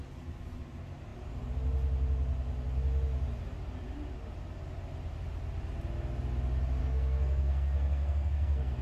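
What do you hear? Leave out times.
Interior sound of an Irisbus Citelis city bus on the move, its Iveco Cursor 8 six-cylinder diesel and Voith automatic gearbox.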